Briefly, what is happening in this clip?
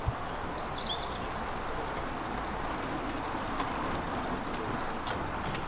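Small live-steam model locomotives running, with a steady hiss of steam.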